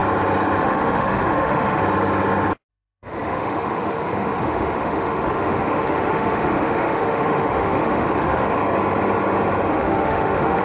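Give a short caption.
Motorboat engine running steadily at cruising speed over the rush of water from the wake.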